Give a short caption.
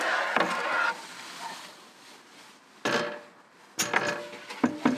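Knocks, scrapes and clatter of metal brackets and a wooden platform board being handled and set in place, in short separate bursts with quieter gaps between.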